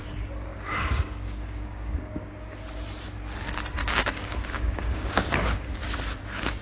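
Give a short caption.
A young otter giving short, high, falling chirps.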